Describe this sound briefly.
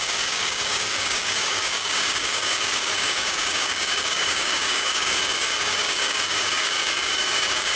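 Electric core drill with a 125 mm core bit boring through a wall, running steadily under load, together with a vacuum cleaner held at the bit to pull away the dust.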